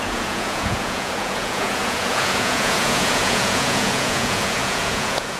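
Torrential rain pouring down in a cloudburst, a steady loud hiss that swells in the middle and dips briefly near the end.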